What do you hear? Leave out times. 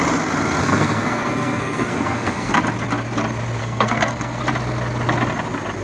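Diesel engines of backhoe loaders running and revving up and down under load as they dig and push soil, with a few sharp knocks.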